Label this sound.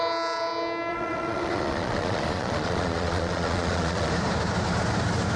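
freight train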